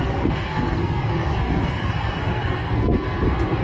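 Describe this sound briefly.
Distant regional jet with rear-mounted engines running as it moves along the airfield.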